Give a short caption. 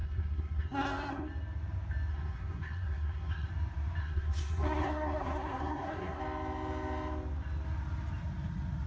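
Diesel freight locomotive air horn sounding the grade-crossing signal: long, long, short, long. Under it runs the deep rumble of the locomotives' engines, growing louder as the train approaches.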